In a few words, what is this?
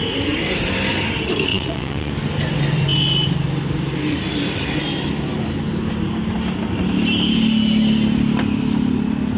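road traffic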